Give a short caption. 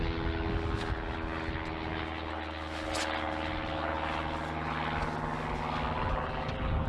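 Steady engine drone with several tones slowly shifting in pitch, like a propeller aircraft passing.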